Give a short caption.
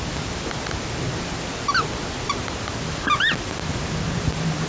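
Australian shepherd puppy whining.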